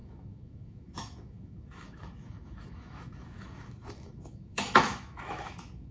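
A kitchen knife cutting into a green bell pepper and striking a cutting board with a sharp double knock about five seconds in, after a lighter click about a second in, with faint handling sounds in between.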